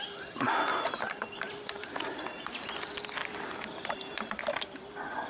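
Insect chorus in vegetation: a steady, continuous high-pitched buzzing, with many sharp ticks scattered throughout.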